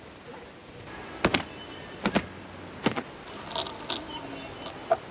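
Laundry being hung on a drying rack with plastic clothespins: a few sharp clicks and snaps spaced about a second apart, with fainter ticks between them.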